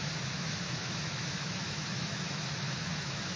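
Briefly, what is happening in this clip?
Brooks Falls, a low river waterfall, rushing steadily: an even, unbroken noise of falling water.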